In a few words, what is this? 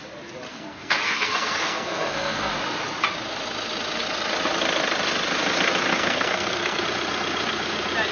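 car engine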